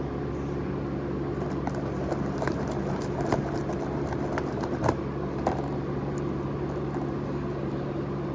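Steady mechanical hum in the room, with scattered light clicks and taps as clear slime is stretched and worked in a plastic tub; the taps cluster in the middle, the sharpest about four and a half seconds in.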